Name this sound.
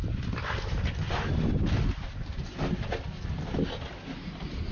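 footsteps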